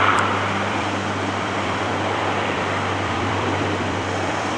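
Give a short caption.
Jet airliner engines running, heard as a steady rushing noise across the airport.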